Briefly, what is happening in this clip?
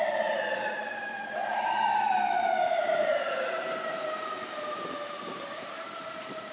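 Fire department emergency vehicle sirens: a wail that falls.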